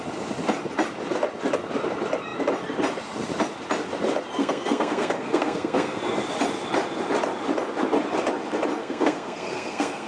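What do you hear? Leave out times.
KRL Commuterline electric commuter train passing close by, its wheels clicking rapidly over the rail joints along with the steady rumble of the cars.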